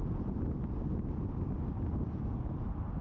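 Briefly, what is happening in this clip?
Loud, steady wind noise on the microphone together with road noise from a car driving.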